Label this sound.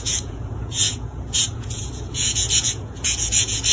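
nail buffer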